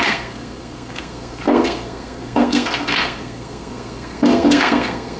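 Pileated woodpecker pecking at the glass of a patio window, attacking its own reflection: bunches of sharp knocks on the glass every second or two, heard from the inside of the pane.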